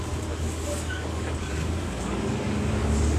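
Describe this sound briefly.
Diesel engine of a 1999 NovaBus RTS transit bus, heard from inside the cabin, idling with a steady low hum.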